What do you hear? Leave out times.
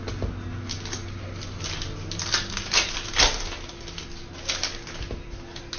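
Foil trading-card pack wrappers crinkling and tearing as packs are opened by hand, in irregular sharp crackles and snaps over a faint steady hum.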